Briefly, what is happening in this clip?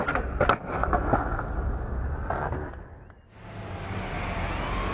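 Skateboard wheels rolling on concrete.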